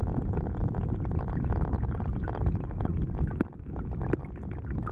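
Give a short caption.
Creek water.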